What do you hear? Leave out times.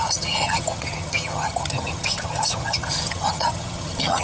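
A hushed, whispered conversation between two women, over a steady low hum.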